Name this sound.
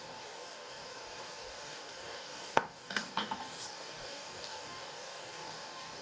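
hammer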